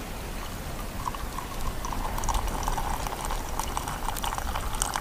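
Coffee poured from a Bialetti stovetop moka pot into an enamel mug: a thin stream of liquid runs into the mug for about four seconds, starting about half a second in. A few short ticks are heard over it.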